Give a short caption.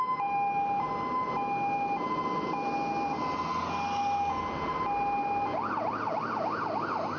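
Fire engine siren, a Scania P380 heavy fire tender, sounding on an emergency run and switching patterns.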